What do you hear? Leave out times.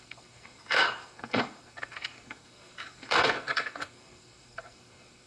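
Irregular clinks, taps and knocks of tools and small metal engine parts being handled while an antique hit-and-miss engine is taken apart, several of them ringing briefly.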